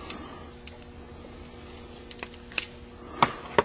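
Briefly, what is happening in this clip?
Metal parts of a Carter WA-1 carburetor being handled and worked with a small hand tool.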